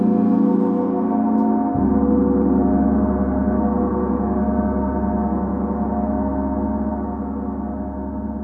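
A planetary gong ringing on with many overlapping steady tones, slowly dying away in the second half. A deep low hum comes in about one and a half seconds in.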